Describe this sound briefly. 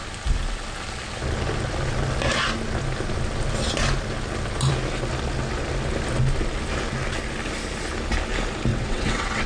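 Hot onion-tomato tadka sizzling and frying in a frying pan as cooked saag (mustard greens) is spooned in and stirred with a wooden spatula. Scattered scrapes and knocks of the spatula and spoon against the pan sound over the steady sizzle.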